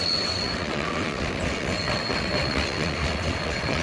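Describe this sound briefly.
A freight train's cars rumble past a grade crossing.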